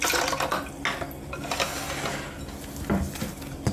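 A hand kneading and pressing soft pastry dough in a glass mixing bowl: soft squishing and rustling with light clicks of the glass, and two sharper knocks of the bowl, about three seconds in and just before the end.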